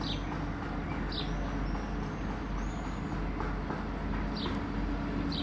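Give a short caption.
Diesel multiple unit's engines running at idle.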